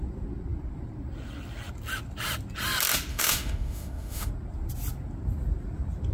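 Cordless drill-driver running in several short bursts, the loudest about two and a half seconds in, as screws are driven through a western red cedar 2x6 rail into a post top.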